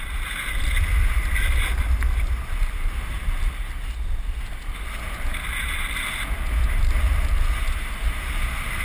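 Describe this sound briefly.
Wind buffeting the microphone of a body-mounted action camera, with a rough scraping hiss from a snowboard sliding and carving over packed snow.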